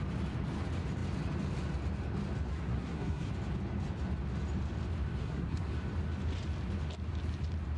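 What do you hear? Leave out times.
Freight train passing close by.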